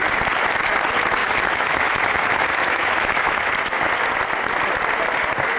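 A crowd applauding: steady, dense clapping from many hands.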